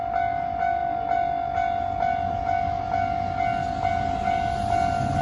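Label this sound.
crossing bell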